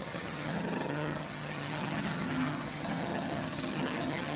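Dirt bike engine revving hard, its pitch climbing and dropping several times as the bike accelerates.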